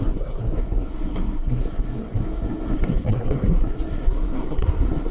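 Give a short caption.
R179 subway car riding on the rails.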